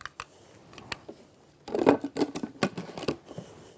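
Scattered clicks and light knocks of an electric blender's jar being set on its motor base and the lid pressed down, with a denser clatter about one and a half seconds in.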